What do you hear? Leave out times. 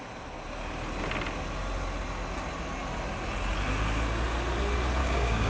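Hong Kong double-deck tram starting and running.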